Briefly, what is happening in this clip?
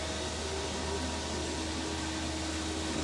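Steady workshop background noise: a constant low hum with hiss and a few faint steady tones, no distinct event.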